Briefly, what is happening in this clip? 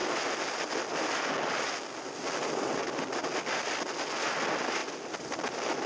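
Wind buffeting the microphone and skis scraping and crackling over groomed snow during a fast downhill run, the rush swelling and dipping briefly several times.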